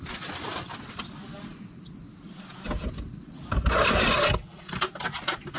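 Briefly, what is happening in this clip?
Gutter-guard installation on an asphalt shingle roof.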